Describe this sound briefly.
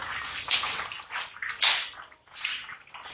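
Dry straw and sticks rustling.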